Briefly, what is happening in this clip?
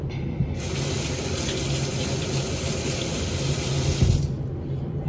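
Kitchen faucet running into a stainless steel sink, its stream splashing over hands.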